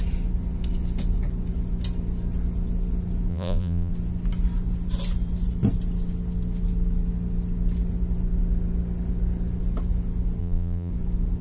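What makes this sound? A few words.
wiring work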